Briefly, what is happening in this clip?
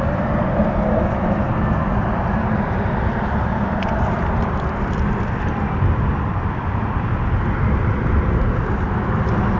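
Steady low mechanical hum with a constant drone, without a change in pitch or level.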